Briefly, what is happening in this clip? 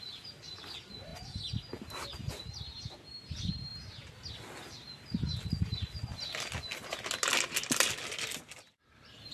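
Small birds chirping over and over in short, high, thin notes, over uneven rustling and handling noise.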